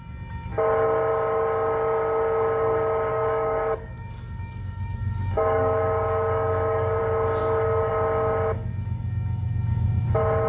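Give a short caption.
Freight locomotive's multi-chime air horn sounding the grade-crossing signal: two long blasts, a short one.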